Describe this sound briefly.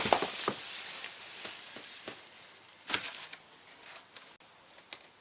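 Plastic pom-pom streamers rustling and crinkling as they are moved about inside a cardboard box.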